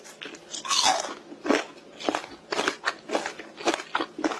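Crunching bites and chewing, with a long crunch at the start and another about a second in, then shorter crunches every half second or so, as a hard plastic motorcycle helmet is bitten into.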